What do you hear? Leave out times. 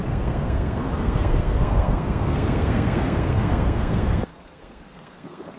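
Rushing whitewater of river rapids with wind buffeting the microphone.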